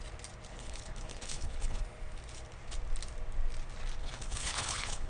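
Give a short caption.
Clear plastic packet of card sleeves crinkling as it is pulled open and handled.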